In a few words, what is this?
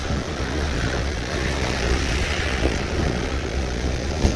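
ocean waves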